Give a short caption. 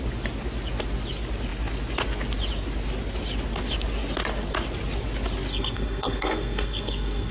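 Spoons and a serving spoon knocking and scraping against earthenware bowls as food is dished out and eaten, in irregular sharp clinks.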